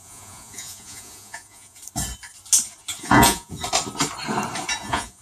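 An RC monster truck being turned over and set down on a workbench mat: a few hard plastic knocks, the loudest about three seconds in, then light rustling and clicking of handling.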